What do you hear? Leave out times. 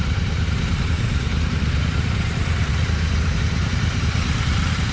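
Kawasaki Z900's inline-four engine running while riding, with wind rushing over the microphone.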